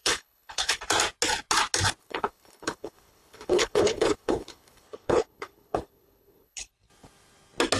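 Irregular clicks and taps of plastic and metal as black knob nuts are threaded by hand onto the metal bolts under a Forever children's tricycle seat and the seat base is handled. The clicks come in short clusters with gaps between.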